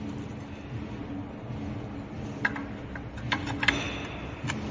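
Several sharp metal taps in the second half: a hammer knocking at the base of a barbed-wire take-up reel to free the wire coil. A steady low hum runs underneath.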